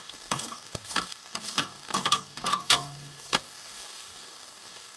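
Sliced red onions tipped into hot oil in a metal wok and stirred with a wire strainer: a string of metal clinks and scrapes over the first three and a half seconds, then a steady frying sizzle.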